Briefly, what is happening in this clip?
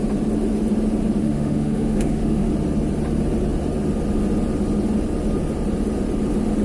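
Engine and road noise of a vehicle being driven, heard from on board as a steady low drone.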